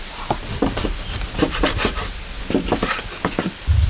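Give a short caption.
A kitchen knife cutting through a firm, cooled slab of banana and cashew sweet and tapping on a wooden chopping board: a string of soft, irregular knocks and clicks.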